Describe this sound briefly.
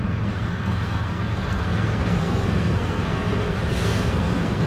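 A freight train of covered hopper cars rolling past: steel wheels running on the rails in a steady, continuous rumble.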